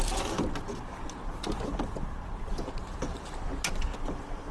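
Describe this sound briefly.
Wind rumbling on the microphone aboard an aluminium fishing boat.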